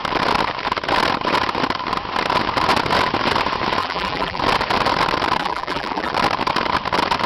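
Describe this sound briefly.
Mountain bike rolling fast downhill over a rough trail and boardwalk: loud, continuous wind buffeting on the camera's microphone, mixed with the rattle and knocks of the bike over bumps.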